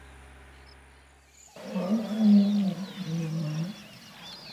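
A faint steady hum, then, about two seconds in, an African elephant gives a low, drawn-out call of about two seconds that drops a little in pitch partway through. Birds chirp faintly behind it.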